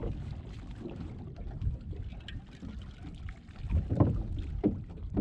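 Wind on the microphone and water sloshing around a small open boat at sea, a steady low rumble. Three short louder sounds come between about three and a half and five seconds in.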